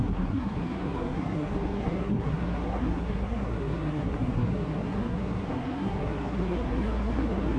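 Subway train running, heard from inside the carriage: a steady rumble of wheels and running gear, with a low hum that comes and goes.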